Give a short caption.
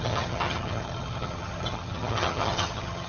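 Hyundai wheeled excavator's diesel engine running with a steady low drone, with repeated bouts of clatter and scraping as it digs.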